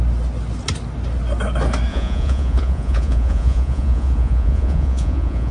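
Cabin noise inside a moving N700A Shinkansen car: a loud, steady low rumble of the train running, with a few faint clicks.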